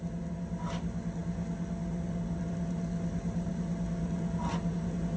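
Steady low hum and hiss from a vintage audio-visual training-film player in a gap of the soundtrack, with two faint short ticks, about half a second in and near the end.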